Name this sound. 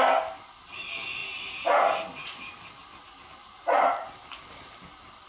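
dog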